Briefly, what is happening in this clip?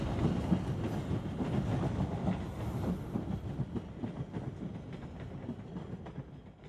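Passenger train coaches rolling past, their wheels clattering on the rails.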